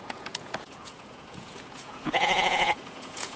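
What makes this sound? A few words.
goat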